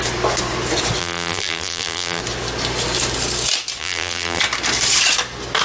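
Hands handling a hard trading-card box and its cellophane shrink wrap: scattered clicks and taps, with a short burst of plastic crinkling about four and a half seconds in.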